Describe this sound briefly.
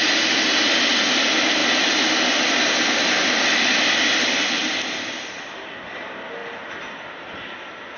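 General Electric GE90-115B turbofan of a Boeing 777-300ER running steadily close by, a loud rush with a steady whine.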